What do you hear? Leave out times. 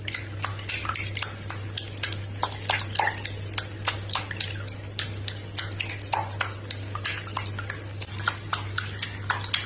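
Bathwater splashing lightly and bubble-bath foam crackling with many small irregular clicks as a hairless Sphynx cat paddles a front paw through it, over a steady low hum.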